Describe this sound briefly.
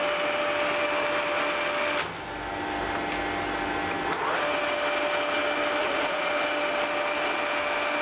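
Colchester Mascot lathe headstock gearbox running with the spindle turning, a steady mechanical run with whining gear tones.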